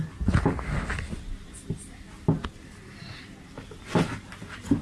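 Handling noise as a telescope eyepiece is worked out of its foam-lined cardboard box: rustling and scraping, with several short knocks and clicks. The loudest knock comes about four seconds in.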